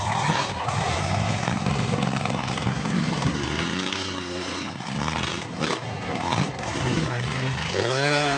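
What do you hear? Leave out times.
Mega mud truck's engine revving hard, its pitch climbing and falling again and again as the throttle is worked.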